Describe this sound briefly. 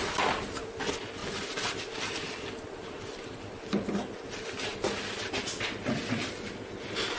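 A white wipe rubbed and scraped by hand along the sheet-metal panels and guides around the fuser roller inside a Xerox 6204 wide-format printer, cleaning off toner grime. Scattered knocks and clicks.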